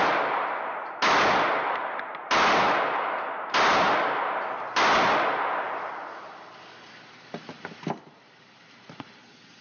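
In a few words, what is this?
gunshot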